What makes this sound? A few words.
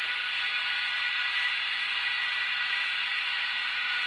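model train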